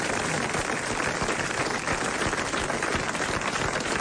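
Studio audience applauding: a dense, steady round of clapping.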